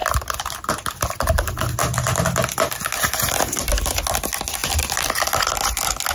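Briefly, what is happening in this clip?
Fast, irregular ASMR tapping and scratching with fingernails on a clear drinking glass.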